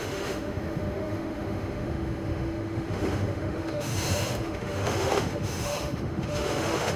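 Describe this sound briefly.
Tracked forestry harvester at work.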